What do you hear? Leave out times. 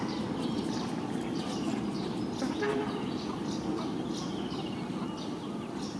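Outdoor background with a steady low hum and many short, high chirps that fall in pitch, scattered through, along with a few soft clicks.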